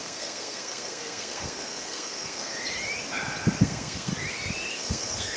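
Steady high drone of insects, with a few short bird chirps about halfway through. Midway there is a cluster of soft rustling and snapping as watermelon vines are pulled and pruned by hand.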